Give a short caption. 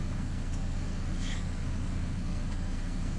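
JCB 4CX backhoe loader's diesel engine running steadily, heard from inside the cab. A thin high tone comes and goes, and there are a few short clicks and hisses.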